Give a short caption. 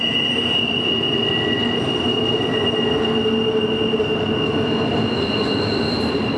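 Double-stack container cars of a freight train rolling over a steel trestle bridge, with a steady rumble of wheels on rail. Several long, high-pitched wheel squeals come and go at different pitches over it.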